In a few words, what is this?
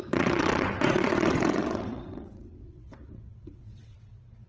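door stop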